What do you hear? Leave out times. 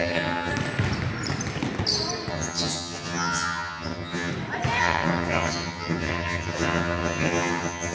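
A basketball bouncing and being dribbled on a hardwood gym floor during play, with voices calling out throughout.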